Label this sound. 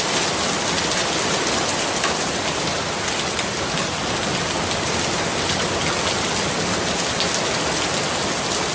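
rain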